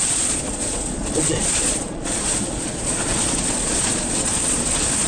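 Rustling and light scraping of plates being handled and stacked, with a light knock about three and a half seconds in.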